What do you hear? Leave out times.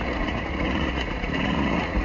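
Dirt bike engine running at low revs, its pitch rising and falling, with knocks and rattles from the bike over rough ground.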